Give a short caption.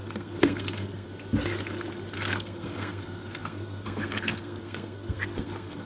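Raw chicken pieces and cut potatoes being tossed and mixed by hand with spices in a pan: soft, irregular squelching and rustling, with a faint low hum underneath.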